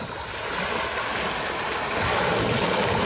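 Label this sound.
waves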